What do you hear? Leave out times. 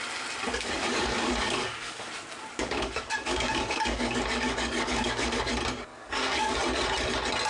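Spaghetti being tossed and stirred in a frying pan with pasta water, a utensil scraping and rubbing against the pan in three bursts over a steady sizzle.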